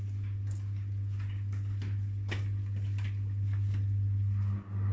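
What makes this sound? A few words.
washing machine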